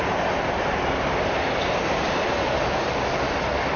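Steady roar of a Boeing 787-10 Dreamliner's twin GEnx-1B turbofans at climb power as the airliner climbs away after takeoff, heard from far off on the ground.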